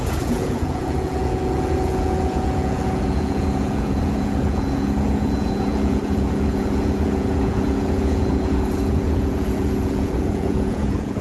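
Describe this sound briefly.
ADL Enviro 200 single-deck bus under way.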